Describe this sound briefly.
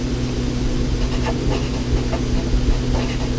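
Light blue marker drawing and writing on paper: faint, short scratching strokes as the tip moves across the sheet, over a steady low hum.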